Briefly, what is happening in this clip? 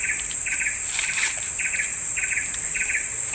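Tropical rainforest ambience.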